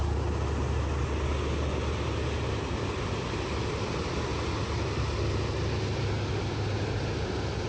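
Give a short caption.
A passenger boat under way at speed: a steady low engine rumble under the rush of its churning wake.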